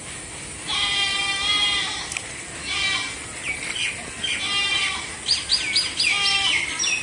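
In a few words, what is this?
goat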